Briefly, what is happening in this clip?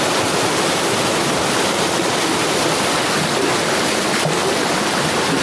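Mountain stream rushing and cascading over rocks, a steady, even rush of water.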